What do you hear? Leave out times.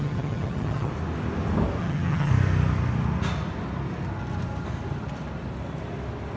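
Steady street traffic noise with a low engine rumble.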